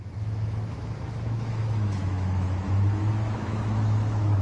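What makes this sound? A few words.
engine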